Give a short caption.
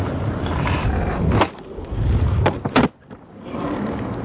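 Skateboard wheels rolling over concrete with a loud, rough rumble.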